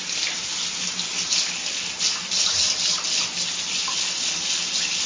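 Kitchen faucet turned on and running steadily into the sink while hands are washed under it to get paint off.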